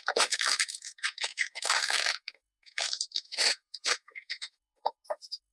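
Clear plastic bag crinkling and rustling in irregular short crackles as small craft flowers are handled and tipped out of it.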